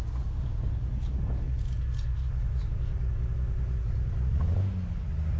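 Triumph TR5's 2.5-litre straight-six engine running steadily as the car drives along, a low rumble with road noise. About four and a half seconds in the revs rise and hold a little higher.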